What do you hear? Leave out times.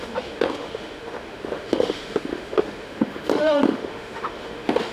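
Tennis rallies on a grass court.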